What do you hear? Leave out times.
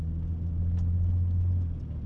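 Mercedes SLK 350's 3.5-litre V6 engine heard from inside the cabin while driving.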